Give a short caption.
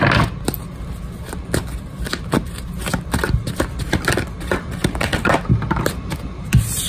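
A tarot deck being shuffled by hand, overhand: an irregular patter of cards sliding and slapping against each other.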